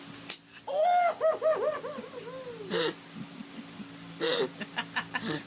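A young man laughing: a run of quick, high-pitched ha-ha bursts starting about half a second in, then a shorter burst of laughter near the end with a few small clicks.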